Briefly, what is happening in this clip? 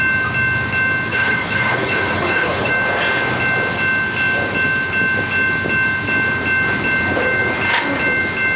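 BNSF freight train's covered hopper cars and gondolas rolling past, a steady rumble with irregular clicks of wheels over the rail joints. A steady high-pitched whine of a few tones is held throughout.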